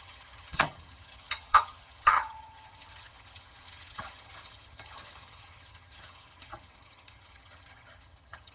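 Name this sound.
frying pan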